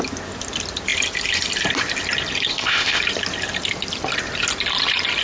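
A thin stream of water pouring into a shallow reptile water bowl, trickling and splashing as the bowl fills, with small sharp drips; the splashing picks up about half a second in.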